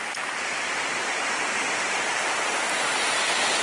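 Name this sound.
surf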